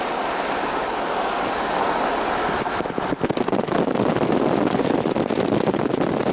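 Wind rushing over the microphone of a camera filming from a moving car, starting suddenly and turning into rapid, loud buffeting about halfway through.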